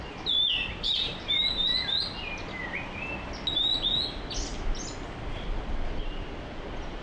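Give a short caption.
Small birds chirping in short runs of high notes, some falling in pitch, heard in several clusters over a faint steady background hiss.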